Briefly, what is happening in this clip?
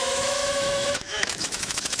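Six-inch FPV racing quadcopter's four brushless motors and props, heard from its onboard camera. They whine loudly, the pitch rising and falling with every throttle change.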